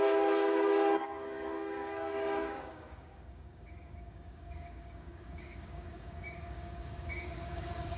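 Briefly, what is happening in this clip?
Canadian Pacific freight locomotive's air horn blowing a chord in several blasts as the train approaches, the last one long. The steady noise of the freight cars rolling past follows.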